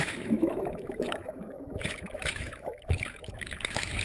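Underwater swimming-pool sound picked up by a GoPro: muffled swirling water and bubbles from a swimmer moving close to the camera, with irregular knocks and a stronger knock about three seconds in.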